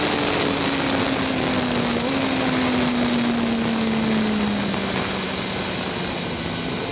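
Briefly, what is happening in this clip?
Stock 2014 BMW S1000RR inline-four engine heard onboard at racing speed.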